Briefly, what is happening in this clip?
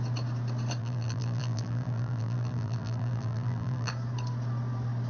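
A steady low hum.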